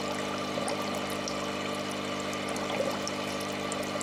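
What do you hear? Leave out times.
Aquarium water trickling and bubbling steadily over a constant pump hum, with small scattered pops.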